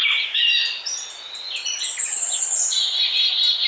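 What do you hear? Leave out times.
Dawn chorus of several songbirds singing over one another: chirps, whistled notes and rapid trills.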